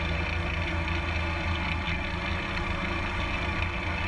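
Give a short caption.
Toro GrandStand stand-on mower's engine running steadily while mowing.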